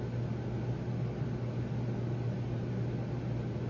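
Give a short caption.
A steady low mechanical hum with an even hiss over it, unchanging throughout, like a fan or air-conditioning unit running.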